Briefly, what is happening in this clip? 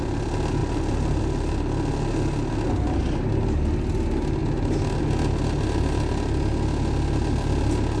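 Diesel engine of a Volvo B7TL double-decker bus running steadily, heard from inside the bus as a low, even hum.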